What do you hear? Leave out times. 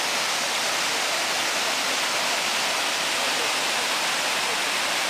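Mountain-stream waterfall, white water pouring down steep rock slabs: a steady rush of water.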